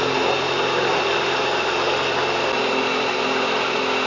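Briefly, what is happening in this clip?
Electric outboard motor of a homemade solar boat running steadily under way: a steady high-pitched whine over a constant rushing noise.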